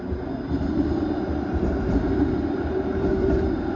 Sound effects > Vehicles
tram sunny 10
A recording of a tram passing by on Insinöörinkatu 41 in the Hervanta area of Tampere. It was collected on November 12th in the afternoon using iPhone 11. The weather was sunny and the ground was dry. The sound includes the whine of the electric motors and the rolling of wheels on the tracks.
tram, motor, sunny